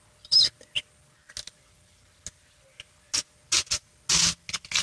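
Scattered short clicks and brief rustles of handling, one sharp one about half a second in and a quick cluster of them near the end.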